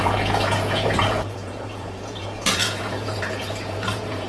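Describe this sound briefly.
Kitchen food-preparation sounds: scattered clinks and taps of utensils against a bowl.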